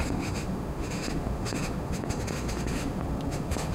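Felt-tip marker writing on flip-chart paper: faint, scattered short scratches and taps as the letters of a word are drawn.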